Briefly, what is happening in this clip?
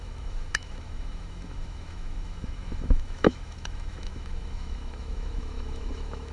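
4x4 driving slowly along a rough dirt track: a low engine and tyre rumble with many knocks and rattles from the body jolting over bumps.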